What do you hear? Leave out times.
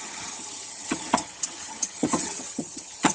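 A silicone spatula stirring and scraping cauliflower-and-potato stuffing in a kadhai, giving irregular taps and scrapes. Under it runs a steady high sizzle of the mixture frying over the flame.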